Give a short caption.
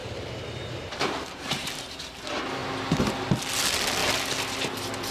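Bakery work noise.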